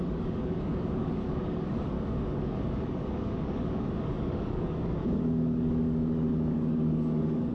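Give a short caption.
Cabover Peterbilt semi truck's diesel engine running steadily under load, with a few brief falling glides in pitch.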